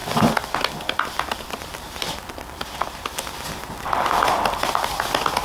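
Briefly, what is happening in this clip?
Typing on a MacBook Pro keyboard fitted with a clear silicone keyboard cover.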